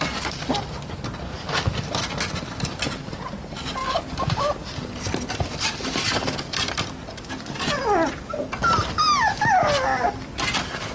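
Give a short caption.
Several five-week-old puppies whining and yelping in short, high, wavering cries.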